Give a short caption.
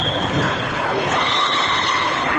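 Indoor volleyball match: the crowd chatters and shouts, echoing in a large sports hall, under the sharp hits of the ball and squeaks and thuds of play. Several short, shrill whistle blasts come through at intervals.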